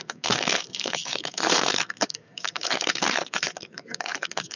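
Foil wrapper of a trading-card pack being torn open by hand and crinkled: dense crackling in several rushes, loudest in the first two seconds, then fainter scattered crinkles.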